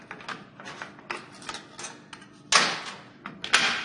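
Metal clicks and clanks from drum brake hardware as a return spring is worked into place against the brake shoes and backing plate. A rapid scatter of small ticks runs throughout, with two louder clanks about a second apart near the end, each ringing briefly.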